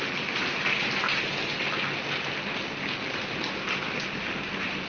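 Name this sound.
rain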